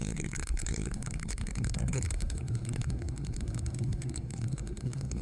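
Car driving along a town street, its engine and tyres making a steady low rumble as heard from inside the car.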